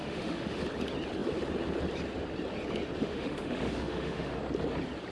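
Boat engine running with a steady low rumble, mixed with scraping and rustling from a shirt sleeve rubbing against the camera's microphone.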